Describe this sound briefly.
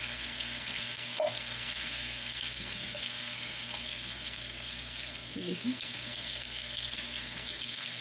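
Stuffed chicken breasts shallow-frying in butter in a nonstick skillet over medium-high heat: a steady sizzle with scattered pops. A spatula knocks and scrapes against the pan as the pieces are turned.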